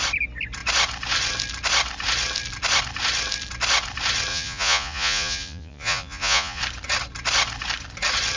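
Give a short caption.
Small metal shovel scraping and chipping at hardened, crumbly concrete on a hard board, raking the grit and chunks about.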